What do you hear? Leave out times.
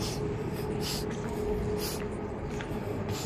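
Room ambience inside a church: a steady hum under scattered short, hissy rustles.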